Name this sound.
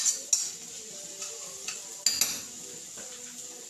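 frying pan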